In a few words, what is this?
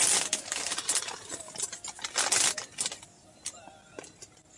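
snack packaging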